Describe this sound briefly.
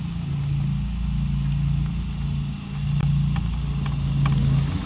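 A low, steady engine-like hum running throughout.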